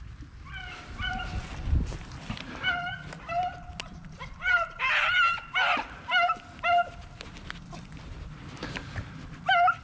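Beagle-type rabbit hounds baying: a string of about a dozen short, repeated calls on the same pitch, some drawn out a little longer, then a pause and two more calls near the end.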